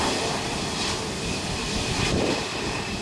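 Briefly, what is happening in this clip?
Airbus A321neo airliner's jet engines running at low taxi power as it rolls past, a steady hum with a faint high whine, mixed with gusty wind buffeting the microphone.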